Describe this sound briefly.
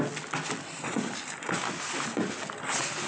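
A hand mixing crumbly scone dough of flour, eggs and margarine in a plastic basin: a steady rustling scrape with irregular knocks of the hand against the bowl, about five in all.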